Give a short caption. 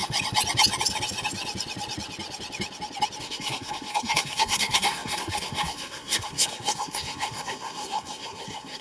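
CBN sharpening stone on the guide rod of a KosiM guided-angle sharpener, stroked back and forth along the edge of a VG-10 steel knife blade.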